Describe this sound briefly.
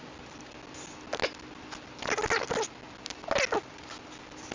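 Handling noise at a workbench: a series of short scratchy rustles and knocks as parts are handled.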